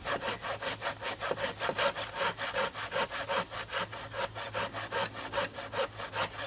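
Handsaw cutting into a log, worked by a child in quick, even back-and-forth strokes.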